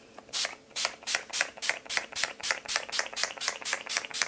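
Beauty Bay Mattifying Setting Mist fine-mist pump bottle sprayed in quick repeated pumps, a fast run of short hisses about six a second, starting about half a second in.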